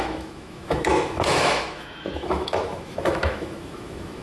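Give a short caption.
Manual push-down vegetable dicer: its hinged plastic lid is slammed down to force vegetable pieces through the grid blade, giving sharp plastic clacks and thuds.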